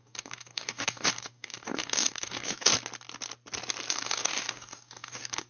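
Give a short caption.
A squishy's printed plastic packaging bag crinkling as it is opened and handled.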